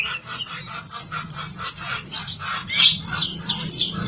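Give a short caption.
Caged kolibri ninja sunbird giving a rapid, high, chattering call (cetrekan) throughout.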